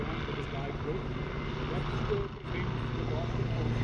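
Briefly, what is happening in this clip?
Helicopters flying low at close range: steady turbine and rotor noise.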